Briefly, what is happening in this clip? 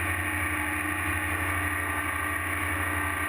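Terex TS-14B twin-engine motor scraper's diesel engine running steadily and loudly under way, heard close up on the machine with a deep, even hum.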